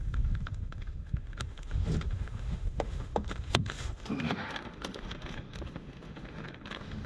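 Fishing reel and rod-handling clicks and knocks, irregular and scattered throughout, over a low rumble, while a fish is played on a bent rod.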